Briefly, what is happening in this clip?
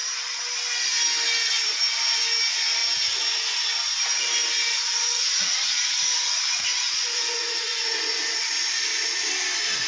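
Handheld rotary die grinder carving white marble: a steady high whine whose pitch dips and recovers again and again as the bit bears into the stone.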